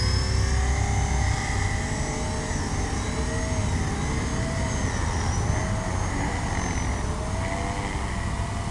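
Blade 450 X electric RC helicopter in flight: a steady rotor rumble under a motor whine of several tones that wavers slowly up and down in pitch.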